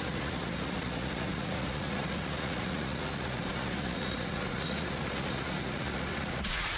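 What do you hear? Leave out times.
Heavy industrial machinery running with a loud, steady rumble.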